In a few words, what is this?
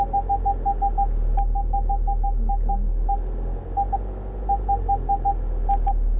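parking sensor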